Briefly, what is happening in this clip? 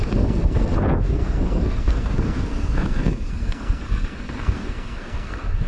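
Wind buffeting a ride-along camera's microphone while a mountain bike runs down a trail, with the low rumble of the tyres on the ground.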